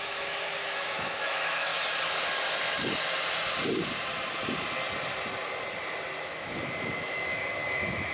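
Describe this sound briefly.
Airbus A320 jet engines.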